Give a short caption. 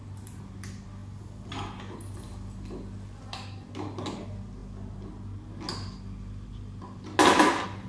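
Light clicks and taps of a hand tool and plastic fittings at the water filter housing of a Soprano laser machine, over a low steady hum.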